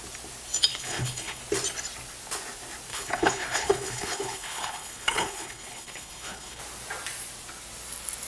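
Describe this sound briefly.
Light knocks, clicks and scrapes as the metal amplifier plate of a Yamaha HS7 studio monitor is worked loose and lifted out of its cabinet.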